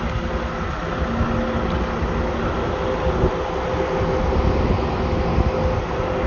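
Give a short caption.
Volkswagen Crafter van running steadily at idle, its hum growing louder and quieter in turns.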